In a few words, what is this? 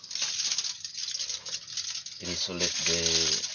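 aluminium foil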